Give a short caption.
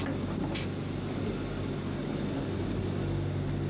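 A vehicle engine running steadily at low revs, with a few short knocks.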